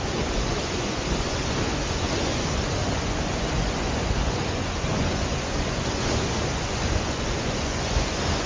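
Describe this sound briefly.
A tall waterfall plunging into its pool, heard close up: a steady, even rush of water with a deep rumble underneath.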